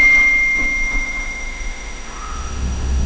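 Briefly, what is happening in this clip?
Smartphone text-message alert.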